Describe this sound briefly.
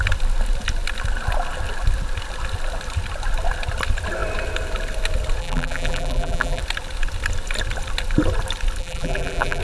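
Water noise heard through a submerged camera: a steady low rumble with a fluttering wash of water sound and a few sharp clicks.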